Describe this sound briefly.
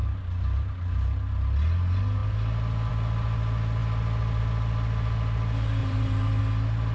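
Case 410 skid steer's diesel engine running unevenly just after starting.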